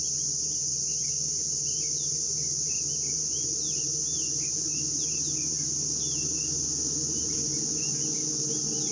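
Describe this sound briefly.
Rufous-necked laughingthrushes calling in many short whistled notes that rise and fall, scattered through the whole stretch, over a loud, steady, high-pitched insect drone. A low steady hum runs underneath.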